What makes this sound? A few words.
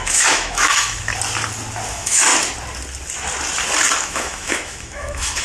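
shovel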